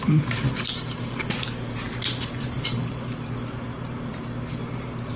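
Boiled crab being picked apart by gloved fingers: a run of sharp clicks and crackles of shell in the first few seconds, then only a steady low hum.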